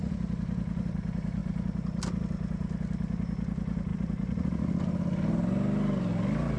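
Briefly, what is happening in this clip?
Polaris RZR side-by-side engine idling steadily.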